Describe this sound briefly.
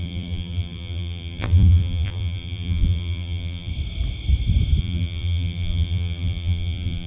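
Night chorus of crickets and other insects: steady high-pitched trilling in several layers.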